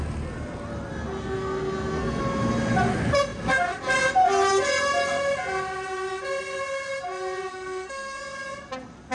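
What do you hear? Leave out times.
A tune of held, horn-like notes changing pitch in steps, over the rumble of passing tractors.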